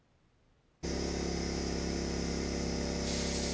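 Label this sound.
power tool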